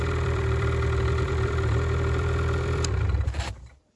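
Rotax 850 E-TEC two-stroke twin of a Lynx Rave RE 850 snowmobile idling steadily at about 1150 rpm. It is switched off about three and a half seconds in and dies away within half a second.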